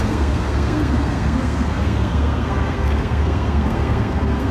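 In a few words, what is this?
traffic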